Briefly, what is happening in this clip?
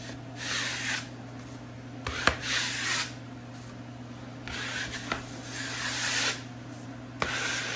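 A hand tool rubbing in about five short strokes across wallpaper on a wall, with a few light clicks between them.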